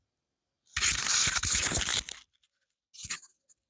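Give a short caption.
Wooden boards scraping and knocking against each other as they are hauled up and tossed onto a roof.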